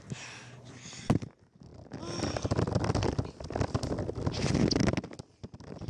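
Kick scooter's small hard wheels rolling over rough asphalt, a dense rattling crackle that starts about one and a half seconds in, after a single sharp knock a little over half a second in.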